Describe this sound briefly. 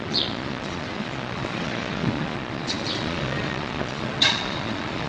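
Steady city street hum of distant traffic, with three short bird chirps standing out.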